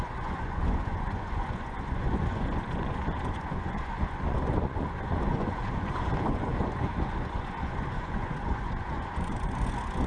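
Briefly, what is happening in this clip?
Wind rushing over the microphone of a camera on a road bike riding fast, a loud steady rush with a constant mid-pitched hum.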